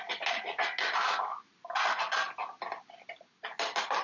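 A pen blade cutting and scraping into a dried wafer paper mache shell: scratchy cutting noise in several short bouts with brief pauses between them.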